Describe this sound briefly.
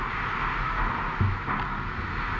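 Steady hiss of a fire hose water jet spraying into a smoky burning building, over low rumbling.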